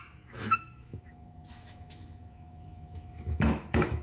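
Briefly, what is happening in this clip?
EZGO golf cart CVT drive clutch being taken apart by hand on a wooden workbench: scattered clunks and knocks of its aluminium parts being lifted and set down.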